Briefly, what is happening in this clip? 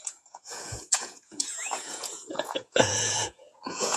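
Close-up eating sounds from two people at a table: chewing and slurping, with light clicks of chopsticks and spoons on bowls and a run of short hissy breaths or slurps.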